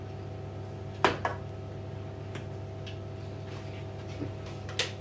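Sharp taps and clinks against a stainless steel roasting tray as butter is placed on the fish: two about a second in, then a quick loud cluster near the end, over a steady hum.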